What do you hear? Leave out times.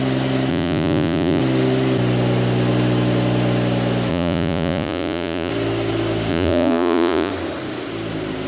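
Mercedes-AMG GT 43's 3.0-litre inline-six idling steadily, its idle speed stepping down and up a few times.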